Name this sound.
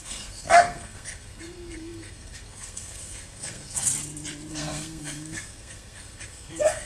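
dog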